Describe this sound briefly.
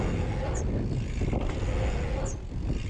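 Wind buffeting the microphone over the rumble of a dirt jump bike's tyres rolling on an asphalt pump track.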